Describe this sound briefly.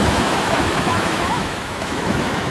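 Small waves breaking and washing over the shallows at the shoreline, with wind rumbling on the microphone.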